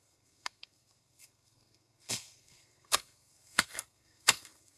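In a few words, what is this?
hoe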